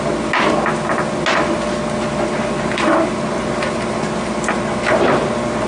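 Hard plastic MC4 assembly tools clicking and knocking against an MC4 solar connector as they are worked around it to tighten its screw cap: two sharp clicks about a second apart near the start, then scattered fainter taps.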